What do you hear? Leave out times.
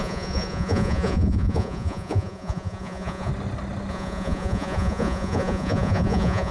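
Front-loading garbage truck's diesel engine idling.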